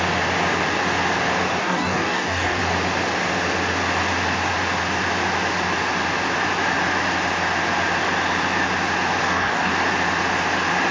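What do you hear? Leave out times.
Flour mill plant machinery running: chakki stone mills, a sifter and their electric motors give a steady, loud hum with an even rushing noise over it.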